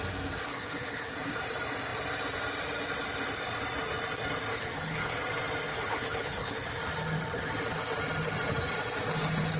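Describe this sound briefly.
Electric drill running steadily, spinning a hickory dowel through a cutting die that shaves it down to ramrod size, wood rasping against the cutter.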